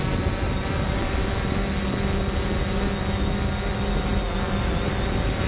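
3DR Solo quadcopter's electric motors and propellers whining steadily in flight, with a loud low rumble beneath, as picked up by the GoPro mounted on the drone itself.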